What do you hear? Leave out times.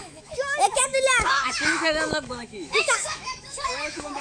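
A group of children's voices, several calling out and chattering at once during an outdoor game.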